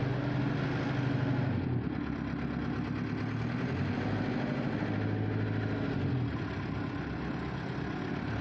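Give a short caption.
Zetcat LL60 skid steer loader's engine running as the machine drives and turns. Its engine note shifts up and down in steps several times.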